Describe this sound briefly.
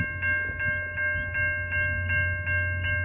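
A railway level-crossing warning bell rings on and on in a fast, even rhythm. Its ringing is high and metallic, and it sounds while the crossing lights flash for a stopped passenger train.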